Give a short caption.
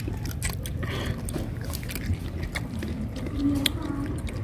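People biting into and chewing crunchy raw fruit slices, with sharp crunches scattered irregularly throughout.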